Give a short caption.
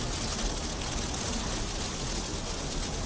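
Steady, even hiss of heavy snowfall.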